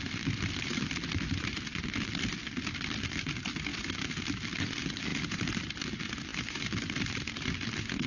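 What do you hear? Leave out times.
Rain falling steadily, heard as a dense, irregular pattering of drops ticking on a hard surface, with no let-up.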